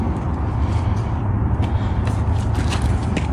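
A steady low rumble on the microphone, with a few faint clicks and taps of a person climbing a steep metal ladder with grated steps.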